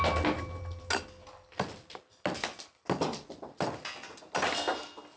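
A series of sharp knocks, about one every two-thirds of a second, as the steel I-beam is set into its masonry wall pocket. The steel rings briefly at the start after a strike, and again faintly near the end.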